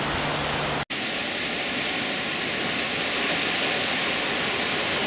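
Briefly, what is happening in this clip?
Surf breaking and washing over a rocky shore in a steady rush, with wind gusting on the microphone.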